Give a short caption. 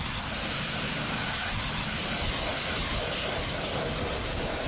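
Abrasive blasting nozzle hissing steadily as it strips rust and paint off a lorry's steel wheel and chassis.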